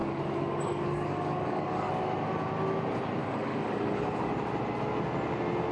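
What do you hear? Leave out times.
Articulated city bus heard from inside the cabin while driving: steady engine, drivetrain and road noise, with a whine that rises slowly as the bus gathers speed.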